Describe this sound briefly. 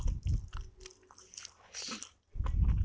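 Close-miked chewing of soft steamed momos (dumplings): moist mouth sounds and small clicks in uneven bouts, with short pauses between mouthfuls.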